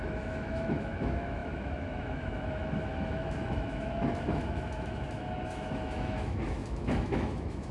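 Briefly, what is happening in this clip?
JR East E233-series electric train accelerating, heard from inside the car: the inverter and traction motors give a steady whine of several high tones over the rumble of the wheels, and a lower tone rises in pitch.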